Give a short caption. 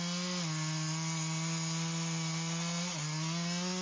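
Makita EA7300P chainsaw fitted with Stihl RS chain running at full throttle, cutting through a beech log.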